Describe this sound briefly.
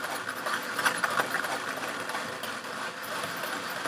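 Metal Slinky being shaken hard to send waves along it, its coils clattering and jangling against each other and the tabletop.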